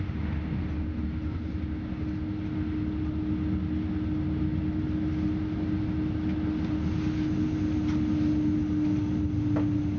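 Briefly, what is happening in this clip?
Passenger train running, heard from inside the car: a steady low rumble with a constant hum.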